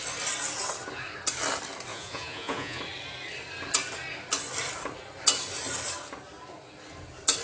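Long metal spatula stirring a boiling curry in a steel kadai, scraping and sloshing, with several sharp clinks of metal on the pan.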